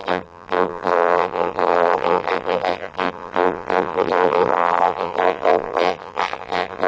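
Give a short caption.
Growls and roars made for a fictional monster, in three loud bursts.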